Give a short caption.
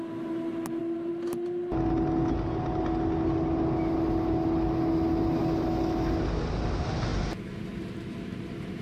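Claas Jaguar 970 self-propelled forage harvester at work chopping silage maize: a steady engine and machinery drone with a held tone.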